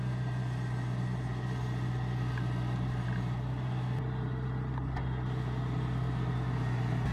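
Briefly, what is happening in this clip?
Kubota DC70 combine harvester's diesel engine running steadily as the machine drives on its tracks.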